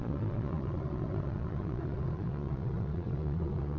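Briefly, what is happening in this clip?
Automatic car wash heard from inside the car: water and soapy foam spraying, and cloth wash brushes scrubbing over the windshield and body.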